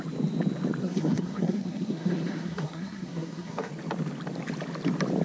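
Water sloshing and splashing against the side of a kayak as a caught fish is held and moved in the water alongside, with many small clicks and knocks of handling.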